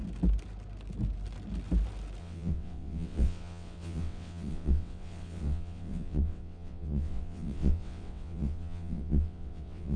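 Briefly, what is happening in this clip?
Heavy thunderstorm rain.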